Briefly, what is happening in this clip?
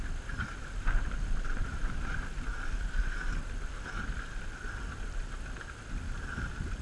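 Steady low rumble of wind and water around a small fishing boat on open water, with a faint wavering hum above it.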